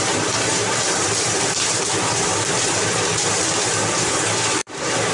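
Chopped dried salted radish sizzling in oil in a nonstick wok, stirred with a plastic spatula that scrapes across the pan. The sound briefly cuts out about four and a half seconds in.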